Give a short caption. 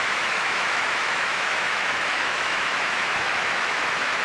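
Large crowd applauding steadily, an even wash of many hands clapping.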